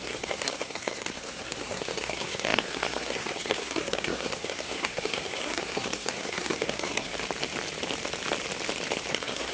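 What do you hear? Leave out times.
Steady rain: an even hiss with a dense, constant scatter of individual drops striking a surface.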